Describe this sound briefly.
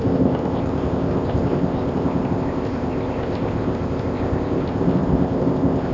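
Water washing and splashing steadily against the hull of a cruise ship, over a low rumble.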